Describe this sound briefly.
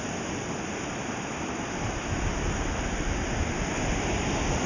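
Ocean surf.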